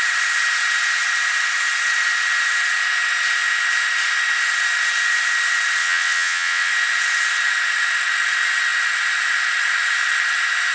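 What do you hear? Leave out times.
Induction heating machine whining with a steady high-pitched tone over a hiss while its copper coil heats a bandsaw blade's teeth red-hot for hardening.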